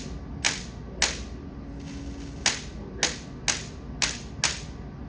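Sparks jumping from a Van de Graaff generator's charged dome to a hand-held grounded discharge wand, each one a sharp snap, a small-scale lightning discharge. About nine snaps come roughly every half second, with a pause of about a second and a half in the middle.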